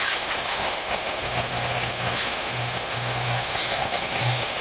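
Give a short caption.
Cordless battery-powered pressure washer running: a steady hiss of water spray over the hum of its small pump motor.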